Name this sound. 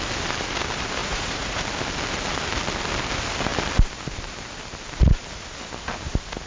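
sound track hiss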